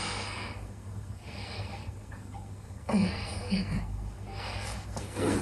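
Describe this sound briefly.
A woman breathing slowly and deeply, with several soft sighing exhales.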